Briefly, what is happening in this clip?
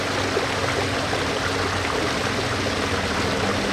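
Home waterfall water feature, water running and splashing steadily.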